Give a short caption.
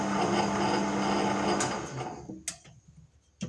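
Small metal lathe running steadily with a plastic workpiece spinning in its chuck, a constant motor and gear whine.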